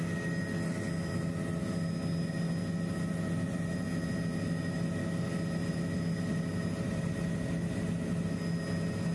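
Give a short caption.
Helicopter rotor and engine noise heard inside the cabin in flight.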